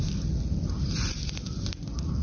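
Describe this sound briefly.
Campfire of dry pine needles and twigs burning hard, with frequent crackles and small pops over a steady low rush.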